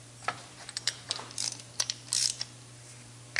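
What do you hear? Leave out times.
Small metal carburetor parts clicking and clattering together and against a metal tray as an SU HS4 carburetor's float chamber lid is taken apart by hand and with a small tool.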